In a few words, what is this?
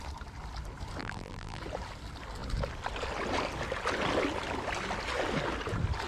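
water splashing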